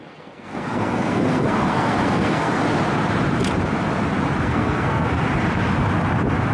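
Hi-rail pickup truck running along the railroad track toward the microphone: a steady rumble of engine and wheels that starts suddenly about half a second in. There is one brief click midway.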